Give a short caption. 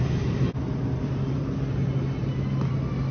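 Plastic shopping cart rolling across a polished store floor, giving a steady low rumble over a constant hum.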